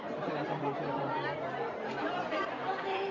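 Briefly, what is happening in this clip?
Crowd chatter: many voices talking over one another, continuous throughout, with no single voice standing out.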